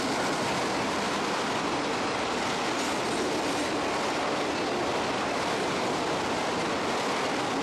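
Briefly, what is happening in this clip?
Long freight train of enclosed autorack cars rolling past at close range: a steady, loud rolling noise of steel wheels on the rails.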